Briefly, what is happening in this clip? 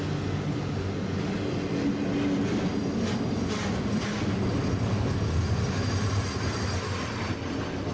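CSX intermodal freight train's flatcars loaded with highway trailers rolling past close by: a loud, steady rumble of steel wheels on rail, with runs of clicking as the wheels cross rail joints.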